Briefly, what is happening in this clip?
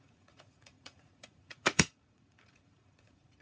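Scattered plastic clicks and taps from a hard plastic toy foam blaster being handled and worked.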